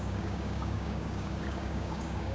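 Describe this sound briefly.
Boat engine running steadily while under way, a steady low hum.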